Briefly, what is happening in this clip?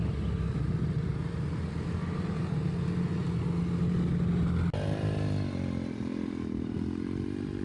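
Small off-road engines of quad bikes and a buggy running and revving on a dirt track, in several clips cut together. The first stretch is louder and uneven, with vehicles passing close.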